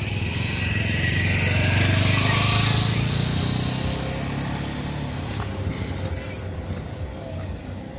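An engine passing by, its low hum swelling to its loudest about one and a half to two and a half seconds in and then slowly fading.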